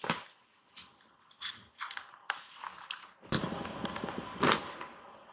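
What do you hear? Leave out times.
Irregular soft rustles, scratches and small clicks of kittens being stroked by hand and squirming on a fluffy towel.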